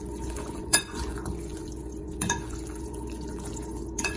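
Chopsticks and a metal spoon tossing chunks of raw beef in a glass mixing bowl, working the marinade into the meat, with three sharp clinks of utensil on glass, the loudest about a second in, over a steady faint hum.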